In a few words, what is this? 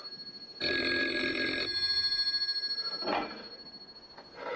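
telephone bell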